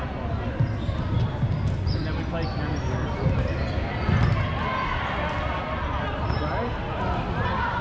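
Dodgeballs thudding and bouncing on a gym floor, several irregular thuds, amid continuous shouts and chatter of players echoing in a large gymnasium.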